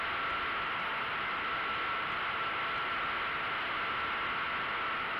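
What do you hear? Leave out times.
Model airplane's motor and propeller running steadily, with a steady whine over loud wind rush on the onboard microphone.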